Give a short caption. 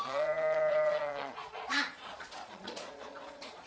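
Chicken and rooster calls: clucking with several long rising-and-falling crows.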